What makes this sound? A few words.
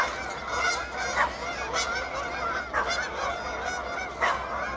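geese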